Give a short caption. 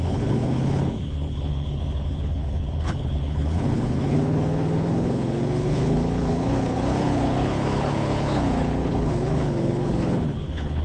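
Off-road vehicle's engine, heard from inside the cab, revving up and easing off several times as it climbs over dirt hills, its pitch rising under load and dropping back between climbs.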